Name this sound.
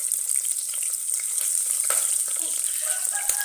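frying onions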